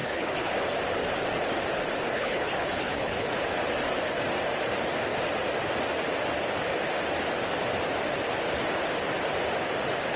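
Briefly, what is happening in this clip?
River water rushing, a steady, even rush that does not change.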